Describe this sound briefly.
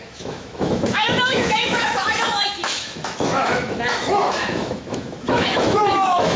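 Thuds and slams of wrestlers' bodies hitting the wrestling ring canvas, mixed with shouting voices in a large room.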